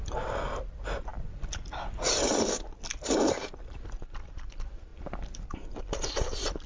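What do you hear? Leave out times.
Close-miked eating of saucy spicy noodles: several loud slurps.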